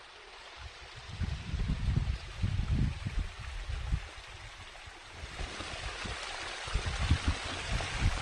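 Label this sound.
stream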